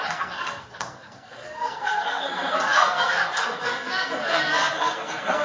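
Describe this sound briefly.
Live audience laughing at a joke.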